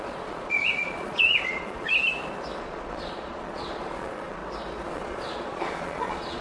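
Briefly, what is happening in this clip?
American robin singing.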